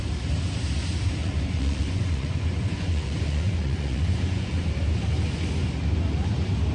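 A train's steady low rumble, with wind noise on the microphone. Near the end a train horn starts sounding.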